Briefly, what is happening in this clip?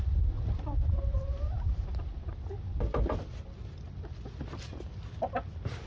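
Chickens clucking, with a few sharp knocks and the rustle of a plastic bag while eggs are gathered from the coop.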